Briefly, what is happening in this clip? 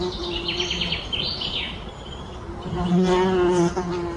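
A flying insect buzzing close to the microphone.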